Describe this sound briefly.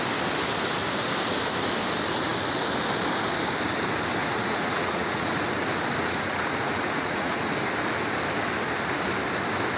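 Mountain river rushing over boulders in white-water rapids.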